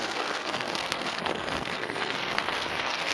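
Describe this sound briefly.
Wind rushing over the microphone of a camera held by a rider on a moving motorcycle, with road and motorcycle noise underneath: a steady, even rushing noise.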